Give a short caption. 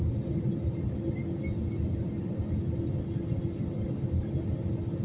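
Airliner cabin noise during the climb after takeoff.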